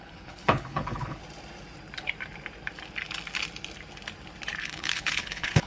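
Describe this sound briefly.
Kitchen cooking sounds: oil sizzling as eggs fry in a pan.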